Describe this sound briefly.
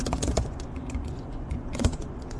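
Typing on a computer keyboard: soft, irregular key clicks as a short line of code is entered.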